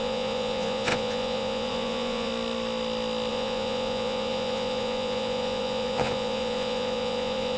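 Steady electrical hum holding two steady tones, one low and one a little higher, with a faint click about a second in and a sharper click about six seconds in.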